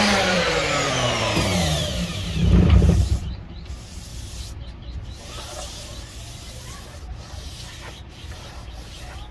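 Electric wood sander switched off at the end of sanding, its motor whine falling steadily in pitch as it spins down over about three seconds, ending in a brief rough rub against the wood. After that only faint knocks from handling.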